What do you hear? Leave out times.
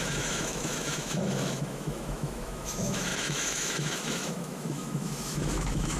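Axial UTB18 Capra mini RC rock crawler on a 3S battery, its small electric motor revving in repeated bursts while the tyres churn and spray snow as it claws up a snow bank.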